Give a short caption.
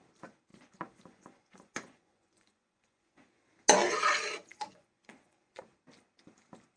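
Metal spoon scraping chicken keema out of a steel pot and spreading it over lasagna sheets in a foil tray: a string of separate scrapes and clinks.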